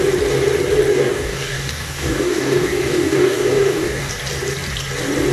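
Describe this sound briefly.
Water running from a bathroom tap into a sink and splashing over a pair of sunglasses held in the stream. The splashing changes a few times as the glasses are moved in the stream.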